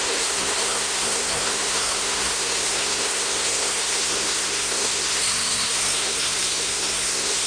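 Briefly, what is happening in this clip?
Running noise of an N-gauge KATO E4 series Shinkansen model train on the layout track: a loud steady hiss with a faint humming tone from the motor.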